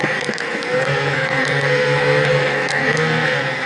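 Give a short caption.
Snowmobile engine running hard through deep snow, its pitch rising and falling as the throttle is worked, with a steady whine over it and scattered sharp ticks.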